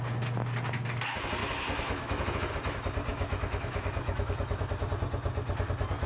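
Motorcycle engine being started: the electric starter cranks with a steady whine for about a second and a half, then the engine catches and settles into a steady idle with an even, rapid beat.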